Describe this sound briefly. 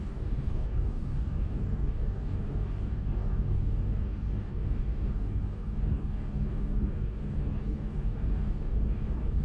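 Truck's engine and road rumble heard from inside the cab while driving, a steady low drone.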